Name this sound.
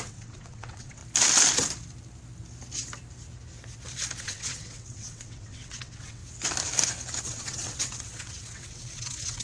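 packing paper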